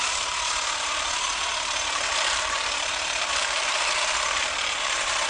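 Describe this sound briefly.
Electric long-reach pole hedge trimmer running steadily as it cuts through a hedge.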